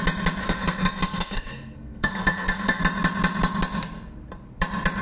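A hammer taps rapidly on a cold chisel against the rivets of an old Marmicoc pressure cooker's handle bracket, about six or seven blows a second, and the metal pot rings with each blow. The tapping comes in three runs with two short pauses. The rivets are being cut through to take off the broken handle.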